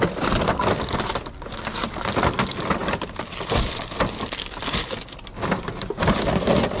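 Plastic bags and a mesh produce bag rustling and crinkling as they are grabbed and shifted, full of small crackles and clicks.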